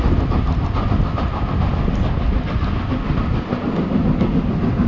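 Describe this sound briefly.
Passenger train running along the track, heard from an open carriage window: a steady rumble with the wheels clattering over the rail joints.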